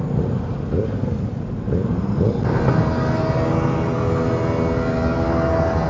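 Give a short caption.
Motorcycle engine running with a low, uneven rumble.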